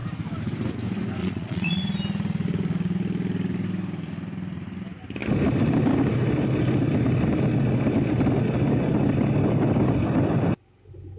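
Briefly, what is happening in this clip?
Motorcycle engine running with rough wind and road noise.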